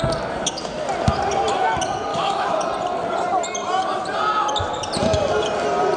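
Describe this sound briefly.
Live basketball game sound in a gym: a steady mix of crowd and player voices echoing in the hall, with a ball bouncing on the hardwood court a few times.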